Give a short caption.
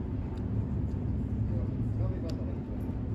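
Outdoor background noise: a steady low rumble with indistinct voices coming and going, and a few faint clicks.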